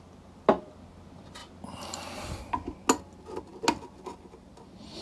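Scattered metallic clicks and clinks of hand tools working a nut and bolt on an old push mower's metal frame, with a short scraping rustle about two seconds in.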